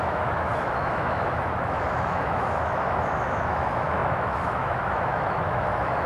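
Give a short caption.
Steady hiss of distant road traffic.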